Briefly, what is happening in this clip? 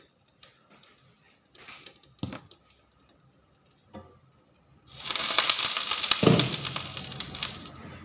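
A few light clicks and taps.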